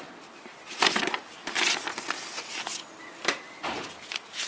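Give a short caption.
Paper instruction leaflets being folded, unfolded and handled.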